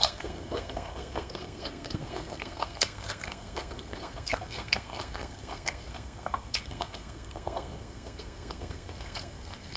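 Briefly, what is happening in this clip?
Close-up eating sounds: a person chewing and crunching raw salad vegetables and rice eaten by hand, with many small, irregular wet mouth clicks.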